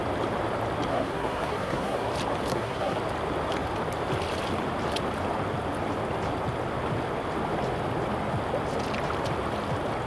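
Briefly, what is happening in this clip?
Steady rush of shallow river water running over a gravel riffle, with a few faint ticks now and then.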